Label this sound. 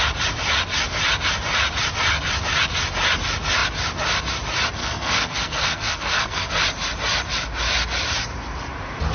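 scrubbing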